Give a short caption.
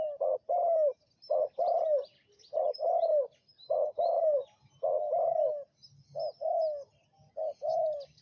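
Spotted dove cooing.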